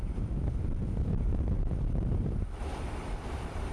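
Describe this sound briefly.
Fishing boat's engine running with a heavy, steady low rumble while underway, mixed with rushing water and wind noise. Surges of hiss come through several times.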